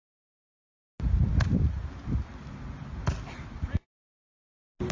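Volleyball being struck by players' forearms and hands on a sand court: three sharp smacks, about a second and a half apart, over a low rumble. The sound drops to dead silence twice between them.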